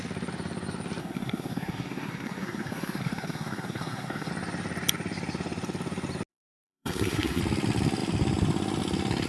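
Small motorcycle engine running steadily at low speed with a fast, even beat. The sound cuts out for about half a second some six and a half seconds in, then returns a little louder, its pitch wavering.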